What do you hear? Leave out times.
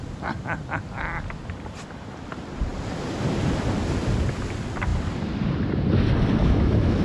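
Waves breaking and washing up a pebble beach, with wind buffeting the microphone.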